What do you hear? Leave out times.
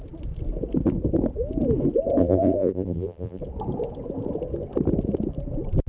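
Underwater sound picked up through a submerged camera: muffled rushing and gurgling of water and bubbles as a snorkeler swims, rising and falling in surges.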